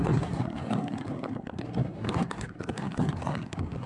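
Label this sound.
paper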